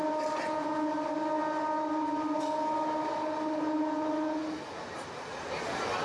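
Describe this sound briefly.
Electric multiple-unit passenger train running at speed, its wheels clattering over the rail joints. A train horn sounds two long blasts at a steady pitch.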